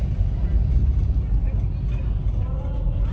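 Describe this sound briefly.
Steady low rumble of a car's engine heard from inside the cabin.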